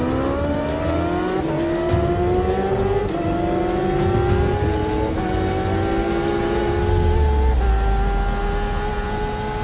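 Kawasaki Ninja H2's supercharged inline-four engine at full throttle, its pitch climbing steadily and broken by upshifts about one and a half, three and a half, five and a half and seven and a half seconds in. In the higher gears it climbs more slowly, over a heavy low rush of wind.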